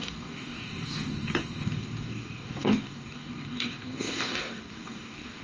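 Stainless-steel bowls clicking and clinking as fingers pick food from them, with one sharp knock about two and a half seconds in, the loudest sound, and a short rustling noise a little over a second later.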